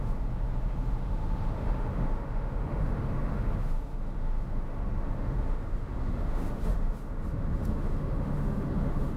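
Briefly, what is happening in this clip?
Car driving along a road: a steady low rumble of engine and tyre noise.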